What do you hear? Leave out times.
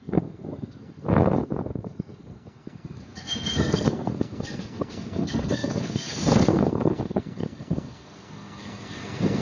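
Double-deck electric commuter train passing close alongside the platform, its wheels clattering over the rail joints in a steady run.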